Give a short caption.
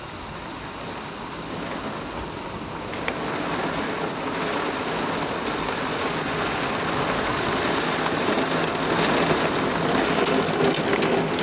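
Heavy rain mixed with hail pelting a window and its ledge, the hailstones hitting as sharp clicks over the rushing downpour.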